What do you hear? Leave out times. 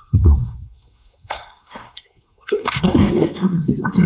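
Milk pouring from a carton into a glass mug, rising in pitch as the mug fills.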